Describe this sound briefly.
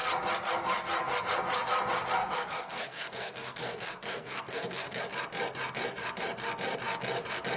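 A hacksaw cutting through a brass tube held in a vise, in quick, even back-and-forth strokes.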